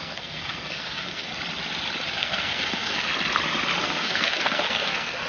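Running water in a small stream or irrigation channel, a steady rushing that grows louder about halfway through and eases off again near the end.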